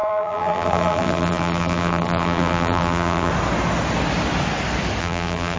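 Police vehicles driving slowly past at close range: a steady engine hum and road noise. A loudspeaker announcement from the vehicles trails off about half a second in.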